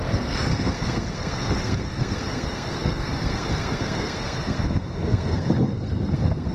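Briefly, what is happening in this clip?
Rough sea surf breaking and washing over a rocky shore of shell-rock boulders, rising and falling with each wave, with wind buffeting the microphone.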